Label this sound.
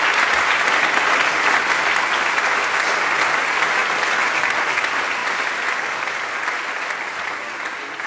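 applause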